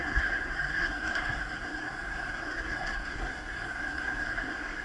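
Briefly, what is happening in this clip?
BMW R1150RT's flat-twin engine running steadily as the motorcycle rides a rough gravel track, heard through the onboard camera with a low rumble from the road surface.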